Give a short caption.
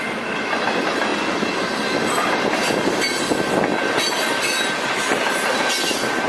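Covered hopper cars of a freight train rolling past close by: a steady rumble of steel wheels on rail, with irregular clicks and knocks and a thin, high, steady squeal from the wheels.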